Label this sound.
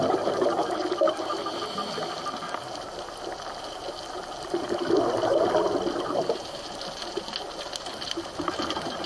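water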